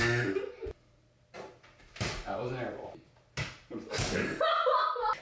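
People's voices exclaiming and laughing in short bursts, with a few sharp impacts in between.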